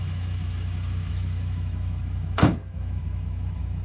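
Dodge Viper ACR's V10 idling steadily, and a bit over halfway through the hood is slammed shut with one loud bang.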